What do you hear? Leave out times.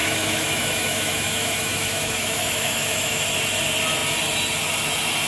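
WIDIA WCE4 four-flute solid carbide end mill spinning at 9,550 rpm in a CNC machining centre, milling stainless steel.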